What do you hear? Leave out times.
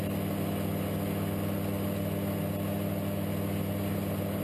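Light aircraft's engine and propeller droning steadily in flight, heard inside the cockpit.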